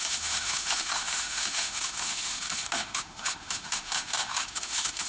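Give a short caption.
A metal utensil stirring a thin liquid briskly in a stainless steel pot, dissolving peanut butter, soy sauce and brown sugar in water for peanut sauce. It starts as a fast, dense scraping and clinking against the pot.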